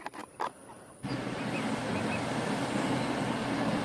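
A few light plastic clicks from a toy dump truck being handled, then, about a second in, a steady engine drone from heavy earth-moving machinery: a large mining excavator loading a haul truck.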